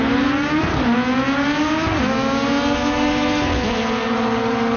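Drag racing car accelerating hard down the strip at full throttle. The engine's pitch climbs, then drops sharply at each of three upshifts, about a second and a half apart.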